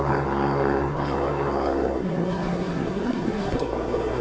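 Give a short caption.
Modified Honda Ruckus scooter's engine running under way at a steady cruising note.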